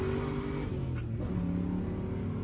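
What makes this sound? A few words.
car engine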